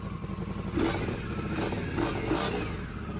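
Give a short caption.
Victory Octane's V-twin.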